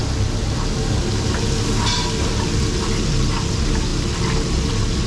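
Steady sizzling of hot olive oil in frying pans on a gas stove, with flour cooking in oil into a roux while floured meatballs fry alongside. A metal spoon stirs the roux, with a light click or two against the pan about two seconds in.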